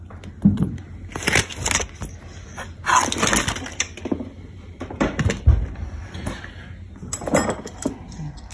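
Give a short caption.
Hand-work noises on a magnetic drill's wiring: scattered small clicks.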